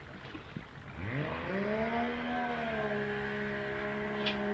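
A motor starts about a second in, its pitch rising quickly to a steady whining hum that holds to the end, with a brief dip partway through. A short light clink near the end.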